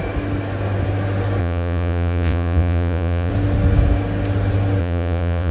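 Steady low machine hum, with a few faint ticks about halfway through.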